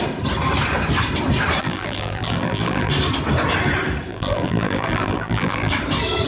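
Heavily loaded open-top freight wagons rolling past close by: a steady rumble of steel wheels on rail with dense, irregular clattering knocks from the bogies and rail joints.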